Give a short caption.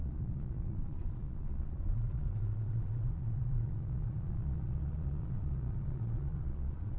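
Car driving along a street: steady engine hum and tyre road noise.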